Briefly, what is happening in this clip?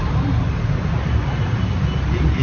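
Street traffic, mostly motorbikes, as a steady low rumble.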